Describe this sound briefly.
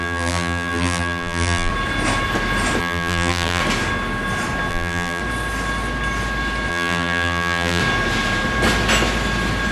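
Intermodal freight train rolling through a grade crossing.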